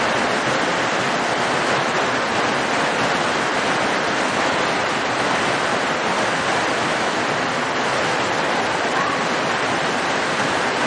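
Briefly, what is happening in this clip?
Heavy rain pouring down in a steady, even hiss with no breaks or single drops standing out.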